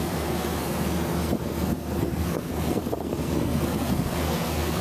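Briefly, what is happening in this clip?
Ferry's engine droning steadily under wind buffeting the microphone, with water washing past the hull.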